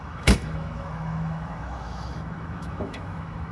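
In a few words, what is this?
car latch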